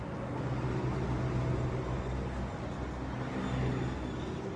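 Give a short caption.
A motor vehicle engine running with a steady low hum.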